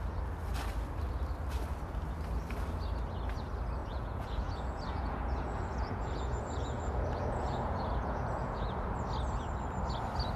Contención Island Day 3 inner southeast - Walking to the sounds of Contención Island Day 3 Thursday January 7th
The Drive Moor Crescent Moorfield
Stand in the doorway of a shed
A flock of goldfinches flies
into the top of a roadside tree
then drift drop down onto one of the plots